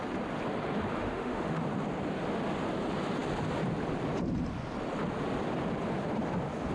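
Whitewater of a shallow, rocky river rapid rushing, a steady loud rush of water.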